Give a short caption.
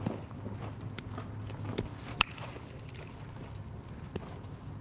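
Baseball infield practice.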